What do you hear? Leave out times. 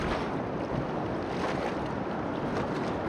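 Steady rushing wash of a mountain river's flowing water.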